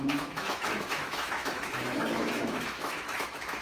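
Audience applauding, many people clapping at once, the clapping easing off near the end.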